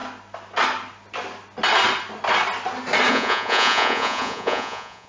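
Kitchen dishes and cutlery clattering: a series of knocks and clinks about a second apart, as crockery and utensils are handled and set down.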